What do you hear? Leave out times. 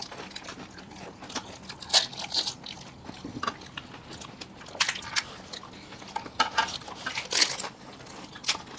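Close-up eating sounds of fuchka: crisp hollow puri shells crunching as they are bitten and chewed, mixed with wet slurping of the spiced water inside, in irregular bursts from several eaters.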